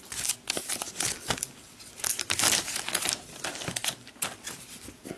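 Thin clear plastic protective film being peeled off the top of an Apple TV box and crinkled in the hands: a run of crackles and rustles that thins out near the end.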